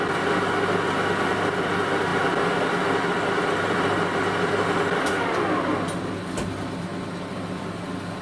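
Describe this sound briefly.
A few clanks and knocks of steel parts being handled.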